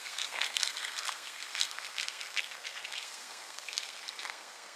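Cats eating food from bowls: quick, irregular crisp clicks and smacks of chewing and licking over a faint hiss, thinning out toward the end.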